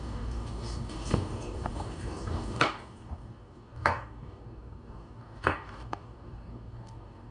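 Chef's knife slicing through a zucchini and striking a wooden cutting board: four sharp chops spread over the second half, each a second or so apart, the last two closer together. Before them, a steady hiss for about the first three seconds.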